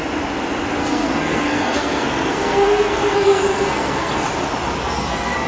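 R-143 subway train approaching on an elevated track, a steady rumble of wheels on rail that swells toward a peak about halfway through. A low whine rises out of the rumble in the middle, and a faint high tone enters near the end.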